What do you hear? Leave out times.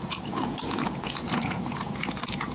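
Close-miked chewing of chewy white bubble-tea pearls, which are made from seaweed and have a firm, jelly-like bite: irregular wet squishing and clicking in the mouth.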